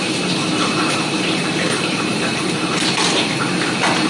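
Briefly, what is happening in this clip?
A steady hiss with a low hum, broken by a few faint light taps and scrabbles from kittens' paws on a hardwood floor.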